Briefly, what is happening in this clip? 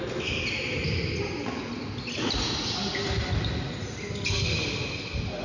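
Badminton rackets striking a nylon shuttlecock with sharp, quick hits, mixed with shoes squeaking and stepping on a wooden court floor, echoing in a large hall.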